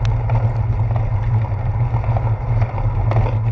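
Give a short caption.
Wind buffeting the microphone of a handlebar-mounted action camera on a moving bicycle: a loud, steady low rumble, over the hiss of tyres on a wet road, with scattered short ticks.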